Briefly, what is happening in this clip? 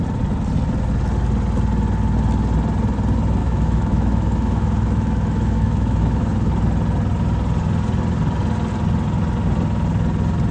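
A vehicle engine running steadily at low speed, heard from inside the cab, while the vehicle creeps along a rough grassy trail. It is a deep, even rumble with a faint steady tone above it.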